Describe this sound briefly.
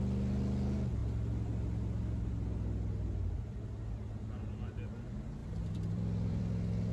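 A 1982 Ford F-150's 302 V8 pulling the truck along, heard from inside the cab. The engine note climbs slowly and drops back sharply a few times, with a dip and a rising sweep early on. Some light rattles come through over it.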